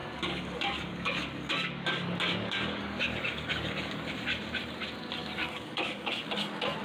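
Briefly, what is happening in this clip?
Metal spatula scraping and clanking against an aluminium wok as fried rice is stir-fried, with the sizzle of frying underneath.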